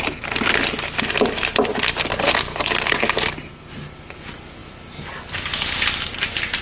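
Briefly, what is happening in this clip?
Plastic freezer bags crinkling and rustling in irregular bursts as they are handled.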